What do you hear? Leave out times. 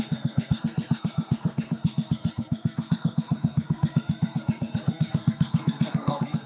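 Longtail boat engine running steadily with the boat under way, a rapid, even putter.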